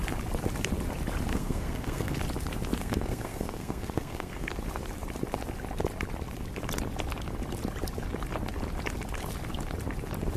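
A steady low rushing noise with dense crackles and pops throughout.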